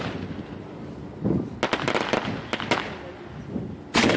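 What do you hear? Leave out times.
Aerial fireworks shells from steel mortars going off at close range.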